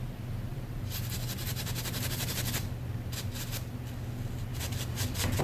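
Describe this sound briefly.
Small iPhone 6 parts and tools handled on a work mat: light scraping and runs of faint ticks.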